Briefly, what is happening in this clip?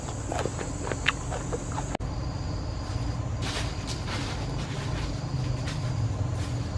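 A steady, high-pitched drone of forest insects that stops abruptly late on, with scattered crackles and rustles of dry palm leaves and twigs underfoot as a barefoot person walks and stoops in the leaf litter.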